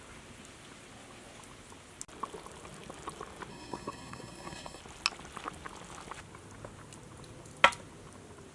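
Chicken simmering in a large aluminium pot, bubbling and popping from about one and a half seconds in. Near the end the pot lid knocks sharply against the pot twice, the first knock the loudest sound.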